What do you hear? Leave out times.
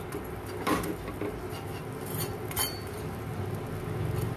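Buttered bread slices frying on a nonstick tawa, with a steady light sizzle. A spatula taps and scrapes against the pan at irregular moments as the slices are pressed and turned.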